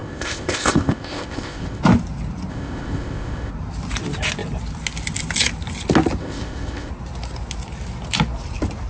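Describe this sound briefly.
Scattered light knocks and rustling as freshly pulled onions and their green tops are handled and trimmed with a knife.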